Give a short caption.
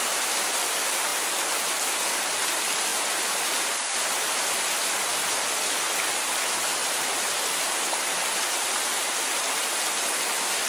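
Steady rainfall: an even, unbroken hiss of rain with no thunder.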